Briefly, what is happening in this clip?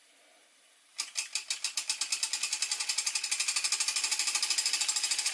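Homemade model steam engine with a single oscillating cylinder, running on live steam.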